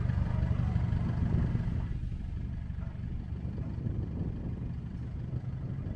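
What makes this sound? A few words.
engine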